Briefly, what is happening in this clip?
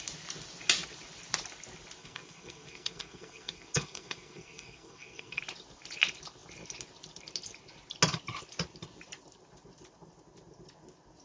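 Fatty bacon rendering in a frying pan.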